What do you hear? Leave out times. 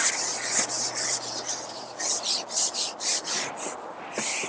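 Soft, irregular rustling and rubbing in short scratchy bursts.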